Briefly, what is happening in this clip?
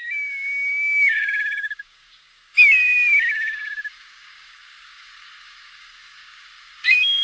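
Black kites calling.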